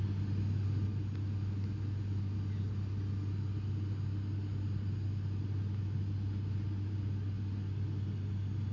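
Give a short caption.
Turboprop airliner heard from inside the cabin: a loud, steady propeller and engine drone with a strong low hum.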